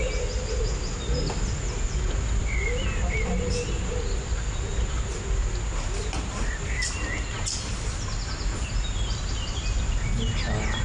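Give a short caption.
Steady low background noise with a thin high whine, scattered short high chirps, and low wavering cooing calls now and then.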